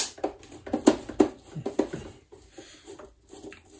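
A run of short clicks and taps, several a second, louder in the first half and fainter later: a screwdriver and screws knocking against the plastic housing of a Brother sewing machine while screws are taken out.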